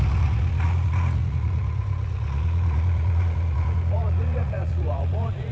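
Ford F-4000 truck engine idling steadily with a deep, even rumble, while voices start up over it in the last two seconds.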